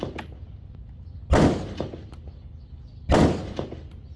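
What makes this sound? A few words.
rifle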